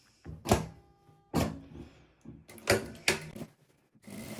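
A few knocks and clunks as fabric is set under the presser foot of an industrial straight-stitch sewing machine, then near the end the machine starts stitching in short runs with brief pauses.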